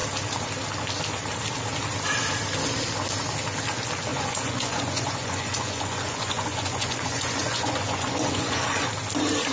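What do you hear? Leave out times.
Gram-flour Bombay chutney bubbling in a metal pot while a steel ladle stirs it, with scattered clicks and scrapes of the ladle against the pot.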